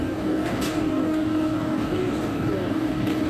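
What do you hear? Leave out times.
Fire truck's engine running with a steady hum.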